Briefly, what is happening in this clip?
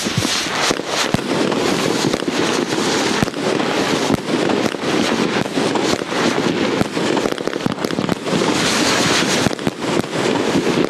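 A 1.2-inch Blazing Diamonds 100-shot fireworks cake firing in a continuous rapid volley.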